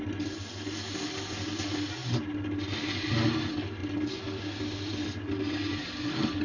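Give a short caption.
Wood lathe running with a steady motor hum while a turning tool cuts inside a spinning wooden vessel. The cut makes a continuous hissing scrape of shavings that swells louder several times as the tool is pushed in.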